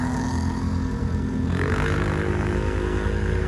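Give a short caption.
ATV engines running and revving, the pitch rising and falling several times.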